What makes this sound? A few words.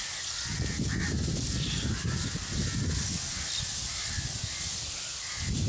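wind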